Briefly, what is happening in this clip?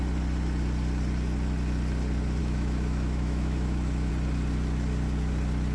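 Portable band sawmill running steadily, its engine held at speed as the band blade cuts lengthwise through a log.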